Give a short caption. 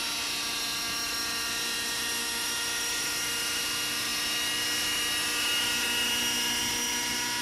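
Scale Schweizer 300 radio-controlled model helicopter in flight: a steady, high-pitched whine of motor and rotor.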